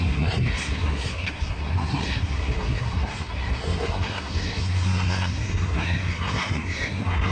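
Ducks quacking and calling, with other birds chirping, over a steady low rumble.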